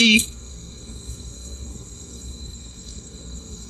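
A man's voice finishing a phrase in the first half-second, then a pause of near silence with only a faint, steady high-pitched tone.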